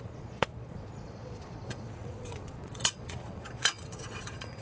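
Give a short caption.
A metal fork clinking against a metal camp mug and tin plate while boiled nettles are lifted out of their cooking water: a scattering of short, light metallic clinks and taps.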